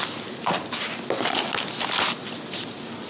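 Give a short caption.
Food-prep handling noises.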